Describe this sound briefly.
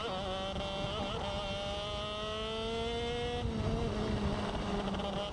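KZ2 kart's 125cc two-stroke engine heard onboard under racing load.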